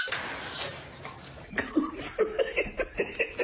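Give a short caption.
A dog barking and yipping in short calls.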